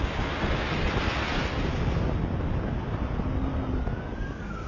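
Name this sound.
police siren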